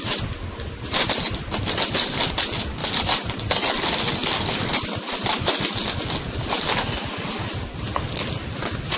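Crinkling and rustling of packaging being handled, a run of irregular small crackles with one sharper crackle near the end.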